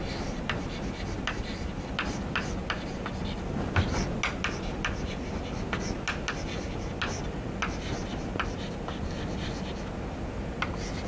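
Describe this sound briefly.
Chalk writing on a blackboard: faint, irregular taps and scratches of the chalk strokes.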